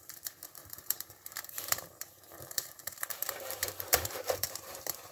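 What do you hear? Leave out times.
Irregular faint clicking and crackling from a small toy steam engine's boiler and burner as it heats up.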